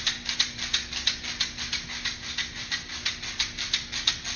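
A hand rattle shaken in a steady, fast rhythm of about six or seven shakes a second, with a faint steady hum underneath.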